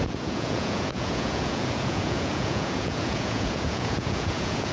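Steady rushing noise of a waterfall in monsoon flood, with wind buffeting the microphone.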